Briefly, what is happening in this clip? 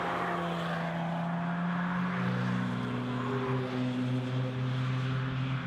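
Several cars accelerating hard past a race track, one after another.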